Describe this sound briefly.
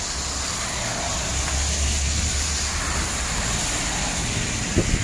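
A car driving: road and engine rumble heard from inside the moving car.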